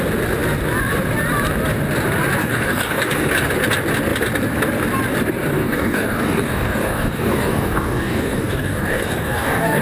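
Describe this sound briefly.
Wooden roller coaster train running along its track, heard onboard as a loud, continuous rumble and rattle mixed with heavy wind on the microphone, with riders yelling now and then.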